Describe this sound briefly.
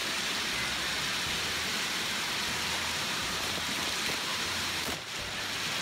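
Loud, steady hiss and splash of water-park water jets spraying close to the microphone.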